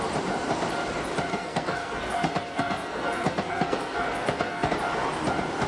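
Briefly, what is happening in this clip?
Keihan electric trains running through at speed, wheels clattering over the rail joints, while a level crossing warning bell rings steadily.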